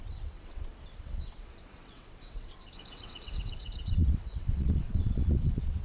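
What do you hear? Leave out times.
Wind buffeting the microphone in gusts.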